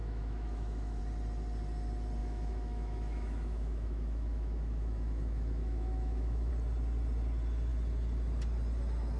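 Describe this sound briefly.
Tata Hitachi 120 hydraulic excavator's diesel engine running under load, heard from inside the cab: a steady low drone with thin whining tones that come and go as the boom digs and swings. A scattering of short knocks and rattles sounds over it.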